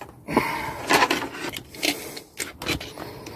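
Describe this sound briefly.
Sharp clicks and snips of a hand tool trimming the insulation back on a car's starter wire to expose more bare wire.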